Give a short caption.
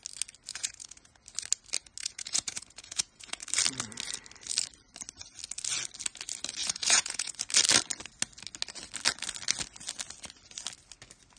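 Trading-card pack wrappers crinkling and tearing as packs of Donruss Optic basketball cards are ripped open and the cards handled, in runs of crackling with a couple of short lulls.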